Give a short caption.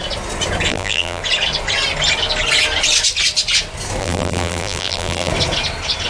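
A flock of budgerigars chattering continuously, a dense stream of short high chirps and squawks.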